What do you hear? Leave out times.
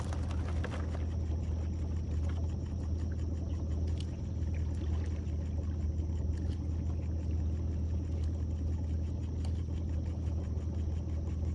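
Small boat's outboard motor running steadily at idle as the skiff creeps along a crab trotline. A few brief knocks or splashes break in.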